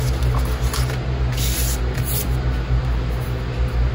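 Tape pulled off a roll in three short rasps, between about one and two and a half seconds in, with paper being handled and pressed down around them.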